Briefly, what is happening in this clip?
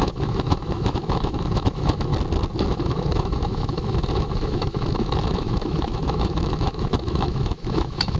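Scooter wheels rolling over flagstone paving: a loud, steady rumble with many small knocks as the wheels cross the uneven stones.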